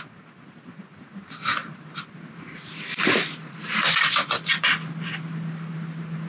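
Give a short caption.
Small washers and hardware being handled and set over bolt holes on an RC truck chassis: scattered light clicks, taps and scrapes.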